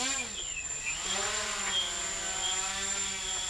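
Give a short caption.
Rc Logger Eye One Xtreme micro quadcopter flying, its T-Motor brushless motors and 6x2 carbon fiber props buzzing with a whine.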